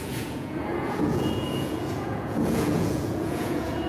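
Chalk scratching and tapping on a blackboard as a word is written, over a steady background noise, with louder strokes about a second in and again near three seconds.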